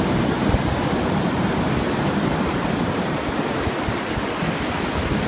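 Ocean surf breaking and washing through the shallows: a steady, unbroken rushing noise.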